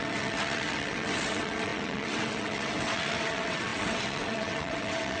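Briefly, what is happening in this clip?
A 100-ton hydraulic cardboard baler running steadily: the hum of its hydraulic power unit holds several steady tones over an even machine noise, with faint scattered ticks and rustles.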